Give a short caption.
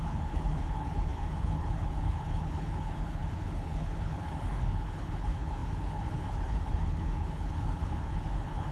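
A truck's engine and road noise heard from inside the cab while it drives along at a steady speed: an even low drone with a thin, constant tone over it.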